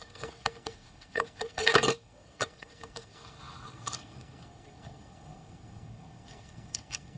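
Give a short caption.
Plastic cups, a bottle and its cap being handled during chemical silvering.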